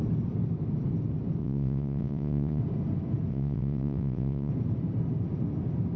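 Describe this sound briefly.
Steady cabin noise of a Boeing 737-900ER in flight, heard from a window seat over the wing: a low, even rumble of its CFM56-7B turbofan engines and the rush of air past the fuselage.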